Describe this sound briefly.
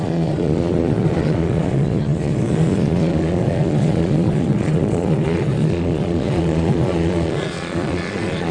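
Dirt-bike engines running together at a steady pitch that wavers a little.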